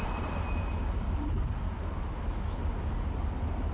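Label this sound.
car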